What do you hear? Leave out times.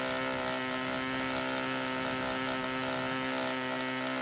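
MVVS 8cc (.49) two-stroke glow engine running steadily on a test stand, turning a 13-inch Zinger propeller through a homemade muffler. It is running rich in the four-stroking break that stunt engines are set to, at around 7,300 to 7,700 rpm.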